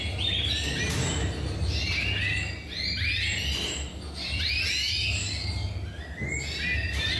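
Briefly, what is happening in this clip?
Many Yorkshire canaries chirping without pause.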